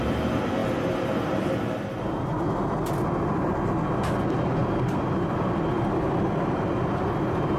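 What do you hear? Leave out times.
Steady rushing cabin noise of an Airbus A380 airliner in flight, the engines and airflow heard from a window seat beside the engine nacelles.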